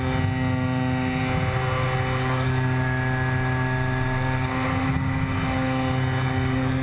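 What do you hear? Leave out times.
Brushless electric motor and propeller of a ParkZone Radian RC glider, running with a steady hum heard from the camera on board.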